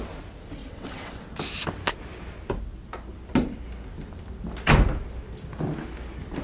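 Footsteps on a hardwood floor, with irregular knocks and creaks about once a second, the loudest about four and a half seconds in.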